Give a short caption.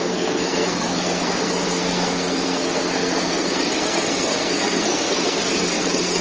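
Search-and-rescue helicopter hovering low overhead: loud, steady rotor and turbine noise with a constant hum.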